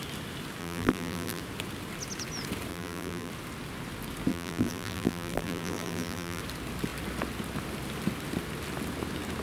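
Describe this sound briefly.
Steady light rain pattering on a wet surface.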